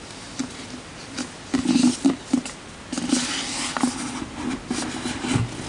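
A paperback book being handled on a wooden table: quiet rustles and short swishes of its glossy cover as it is turned over, with a few light taps as it is set down flat.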